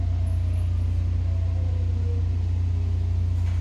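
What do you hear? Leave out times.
Running sound inside a JR Kyushu 819 series DENCHA battery-electric train: a steady low drone and rumble.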